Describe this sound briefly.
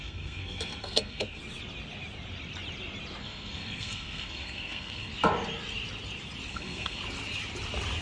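A few separate sharp knocks and clicks as a fuel filler cap, a funnel and a metal jerry can are handled, over a steady outdoor background with birds chirping.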